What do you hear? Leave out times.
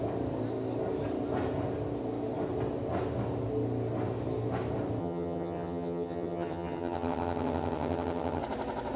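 A MotoGP racing motorcycle's engine running steadily in the pit garage.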